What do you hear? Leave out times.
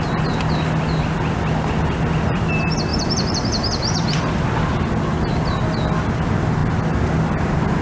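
Small songbirds singing: quick trills of rapid high notes repeated several times.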